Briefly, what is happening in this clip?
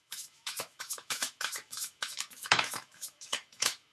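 A deck of tarot cards being shuffled by hand: a quick, irregular run of sharp card slaps and swishes.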